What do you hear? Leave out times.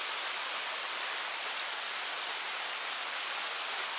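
Steady rush of a waterfall's water spilling over limestone cascades.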